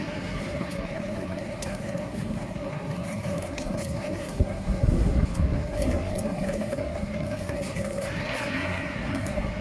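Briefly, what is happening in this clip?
A running machine hums steadily.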